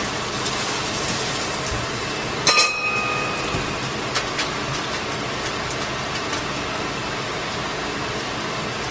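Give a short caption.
Water running steadily into a kitchen sink as penne is drained and rinsed in a metal colander.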